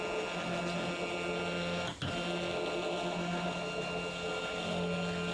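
Stepper motors of a 3D-printed robot arm moving its forearm joints: a steady whine of several tones that swells and eases as the joints move, with a single sharp click about two seconds in.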